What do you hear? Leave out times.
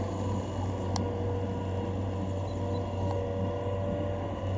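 A steady low mechanical hum with a faint, slightly wavering higher tone above it, and a few light clicks.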